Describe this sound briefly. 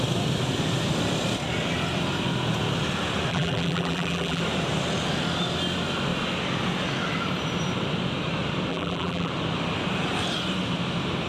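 Steady engine hum and road noise of a car driving, heard from inside its cabin.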